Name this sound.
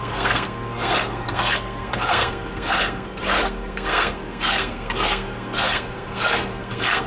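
surface rubbing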